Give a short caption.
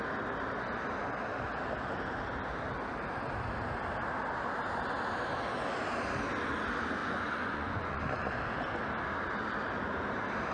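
Road traffic: cars passing along a road, a steady rush of tyre and engine noise that swells and eases as each car goes by.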